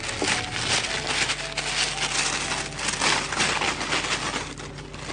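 Tissue paper and packing inside a cardboard box crinkling and rustling as they are disturbed, a continuous irregular crackle.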